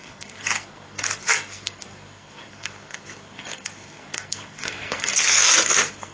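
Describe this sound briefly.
Paper sticker packets being torn open by hand.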